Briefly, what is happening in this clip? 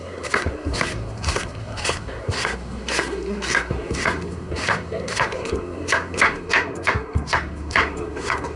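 Chef's knife chopping an onion on a wooden cutting board.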